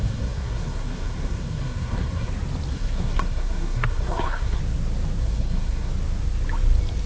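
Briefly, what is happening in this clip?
Kayak paddle dipping into calm river water, with gentle splashes and drips running off the blade over a low rumble.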